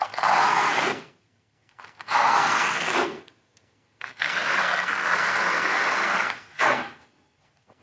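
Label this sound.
trowel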